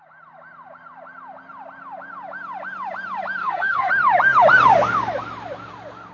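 Emergency vehicle siren in a fast yelp, about three falling sweeps a second, passing by: it grows louder to a peak a little past the middle, its pitch drops as it goes by, and then it fades away.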